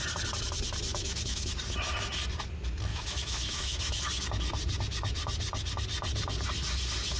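A paper towel wet with isopropyl alcohol being scrubbed back and forth over old battery adhesive residue on a MacBook Pro's aluminium case. The steady rubbing carries a quick run of short squeaks in the second half.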